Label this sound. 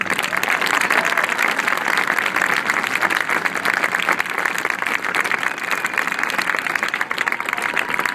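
audience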